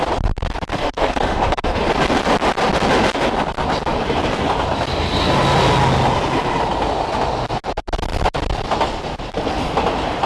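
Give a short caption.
A mixed freight train of boxcars, tank cars and autoracks rolling past: the steady, loud noise of steel wheels running over the rails as car after car goes by.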